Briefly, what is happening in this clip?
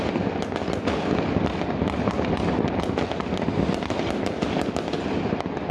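Many fireworks going off at once, a continuous dense mass of bangs, pops and crackles with no pause.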